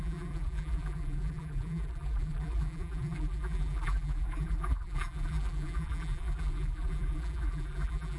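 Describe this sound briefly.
Engine of a tube-frame drift buggy running steadily, heard from an onboard mount.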